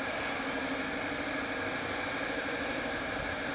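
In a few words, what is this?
machinery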